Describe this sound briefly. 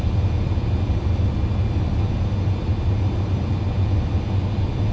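Jet airliner engines in flight: a steady, unchanging drone with a strong low rumble and a faint high whine over it.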